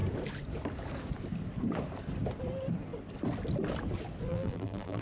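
Irregular knocks and handling noises in a small fishing boat on the water, over a steady hiss of wind and water; the loudest knocks come about one and a half seconds in and near the end.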